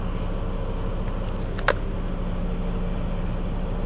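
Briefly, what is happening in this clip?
Mercedes-Benz Citaro C2 city bus idling at a standstill, its rear-mounted engine running with a steady low note.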